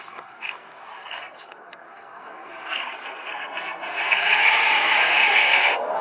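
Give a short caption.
Scale RC rock crawler's motor and drivetrain whirring in stop-start bursts of throttle as it crawls over rocks.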